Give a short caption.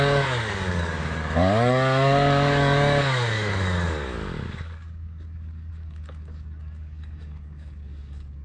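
Small engine of a pole pruner idling.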